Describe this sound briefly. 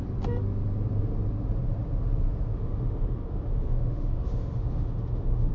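Hyundai Exter's 1.2-litre Kappa four-cylinder petrol engine running steadily on the move, under tyre and road rumble.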